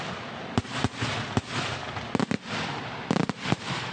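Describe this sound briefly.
Daytime fireworks display.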